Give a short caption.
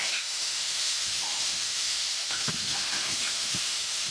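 Whole tomatoes, garlic cloves and dried red chillies frying in hot oil in a large metal pot, a steady sizzle, stirred with a metal ladle that knocks against the pot a few times.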